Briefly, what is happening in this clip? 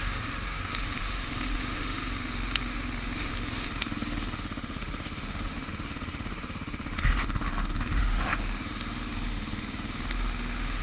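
Dirt bike engine running under the rider, revving up and easing off several times as it climbs a muddy trail.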